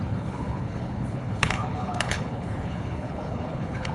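Steady low room noise with a few sharp, brief clicks near the middle, from metal dissection instruments being handled while skinning an alligator.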